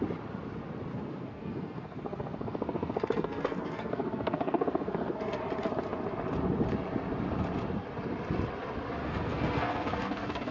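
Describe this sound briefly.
Westland Wessex helicopter in a display flight.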